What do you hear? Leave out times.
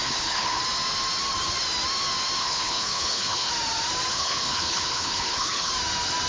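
FPV racing drone's brushless motors and propellers whining at a steady high throttle, heard close from the camera on board, the pitch wavering a little as the drone cruises.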